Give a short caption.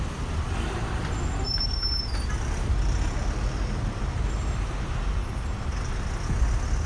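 Riding on a boda-boda motorcycle taxi in traffic.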